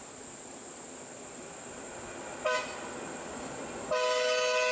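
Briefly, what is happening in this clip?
Bus horns sounding at an elephant standing on the road.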